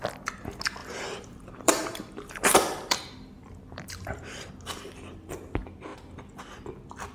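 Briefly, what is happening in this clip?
Close-miked chewing and wet mouth smacks of a man eating pork and rice with his hands.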